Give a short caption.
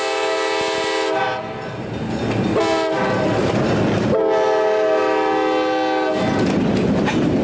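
Diesel locomotive horn on an EMD GP10, blown in a series of long blasts with short breaks.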